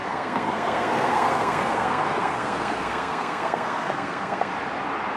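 Jet engine noise from a Boeing 737-800's CFM56-7B turbofans as the airliner rolls out on the runway after landing. It swells about half a second in and then holds steady.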